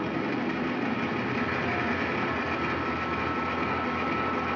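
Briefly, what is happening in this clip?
Live band holding a loud, dense drone of sustained tones, likely distorted electric guitar through effects.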